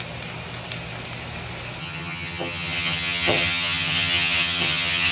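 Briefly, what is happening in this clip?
Marinated beef steak sizzling on a hot grill pan.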